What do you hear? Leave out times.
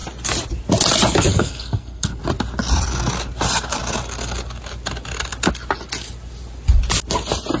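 Scissors cutting through a folded paper pattern.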